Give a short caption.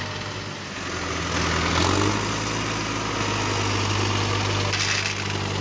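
Tractor diesel engines running hard in deep paddy mud, as a Mahindra Arjun Novo 605 DI drives through and pushes a stuck Indo Farm tractor. The steady engine note breaks off briefly a few times.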